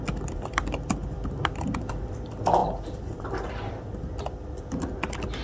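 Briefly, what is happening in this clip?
Irregular keyboard typing and clicking on a computer.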